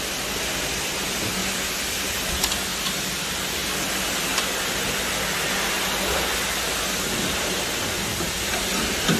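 Steady hiss of water spraying on a car at a car wash, with a faint hum underneath and a few light clicks.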